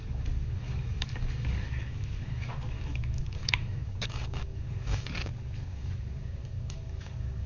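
A cardboard box being opened by hand: flaps pulled back and the cardboard and packing material handled, giving scattered scrapes, rustles and clicks over a low steady rumble.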